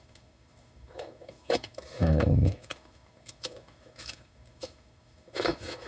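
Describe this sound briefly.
Trading cards being flipped through and slid out of a cardboard card storage box by hand: scattered rustles, scrapes and clicks.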